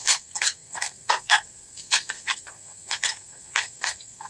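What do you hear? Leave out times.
Kitchen knife chopping peeled tomatoes on a plastic cutting board.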